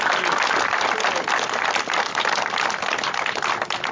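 A small crowd applauding with many hands clapping, gradually thinning out toward the end.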